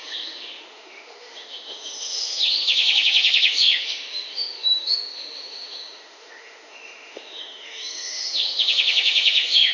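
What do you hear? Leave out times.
Songbird singing.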